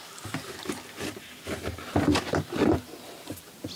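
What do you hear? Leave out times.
Hand saw cutting wood in quick, even back-and-forth strokes.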